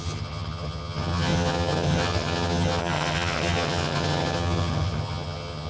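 Fiat Uno's engine revved in a few quick rising blips about a second in, then the revs fall away slowly back to a steady run.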